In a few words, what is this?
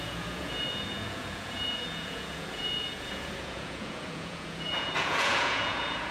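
lift beeper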